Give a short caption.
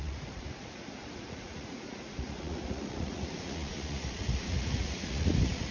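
Gusty wind blowing through bare trees, with gusts buffeting the microphone as a low rumble.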